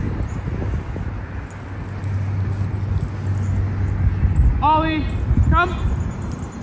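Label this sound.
voice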